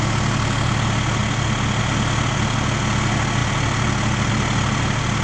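Fire truck diesel engine idling steadily with a low, even throb.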